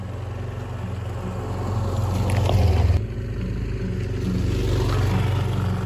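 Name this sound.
scooter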